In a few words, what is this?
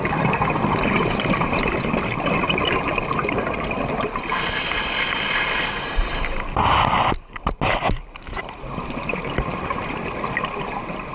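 water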